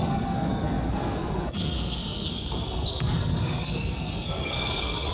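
Basketball game sounds: a ball bouncing on the court, with a run of short, high-pitched squeaks that start and stop abruptly.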